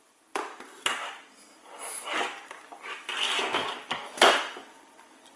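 Handling noise of a plastic radio transmitter and a box-style FPV goggle headset being lifted off a foam head and put down on a desk: scattered clicks and knocks with rustling of the headset's fabric straps, and a louder knock about four and a half seconds in.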